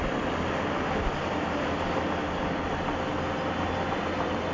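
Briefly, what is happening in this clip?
Heavy diesel earthmoving machinery running steadily with a low rumble.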